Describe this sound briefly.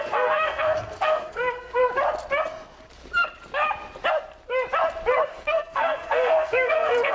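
A pack of four beagles baying together in an unbroken, overlapping chorus as they run.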